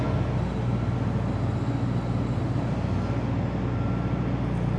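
Steady low hum and hiss of a large convention hall's background noise, with no distinct knocks or clanks.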